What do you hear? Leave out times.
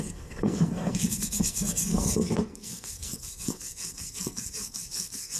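Copper-wire hand brush scrubbing caked soil and rust off a revolver's metal, in quick back-and-forth strokes.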